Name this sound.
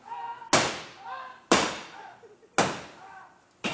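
bat impact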